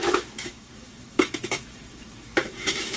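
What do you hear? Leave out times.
A plastic measuring cup clattering against a stainless metal pot as sugar is scooped and poured in, in several short bursts of clicks and rustling with a brief metallic ring.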